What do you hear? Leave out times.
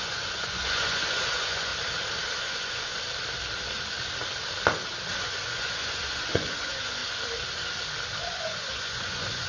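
Whole fish frying in hot oil in a pan.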